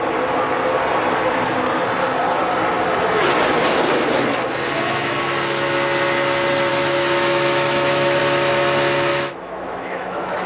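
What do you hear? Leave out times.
A pack of NASCAR Cup stock cars running at full speed, their V8 engines a steady many-toned drone over a loud crowd roar.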